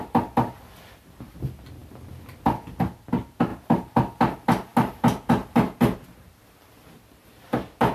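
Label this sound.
hammer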